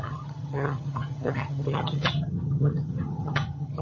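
Close-miked eating by hand: wet chewing and lip-smacking with many sharp clicks, over a low hum that grows louder after about two seconds.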